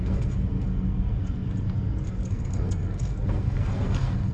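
Steady low motor hum, with a short rush of noise about three and a half seconds in.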